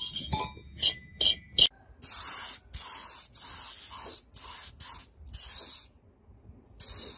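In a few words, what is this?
spray gun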